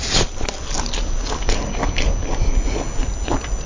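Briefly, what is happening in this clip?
Close-up chewing and crunching of crispy fried food: irregular crackly bites and chews.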